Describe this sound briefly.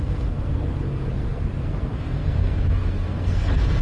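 Diesel semi trucks passing close by on the road.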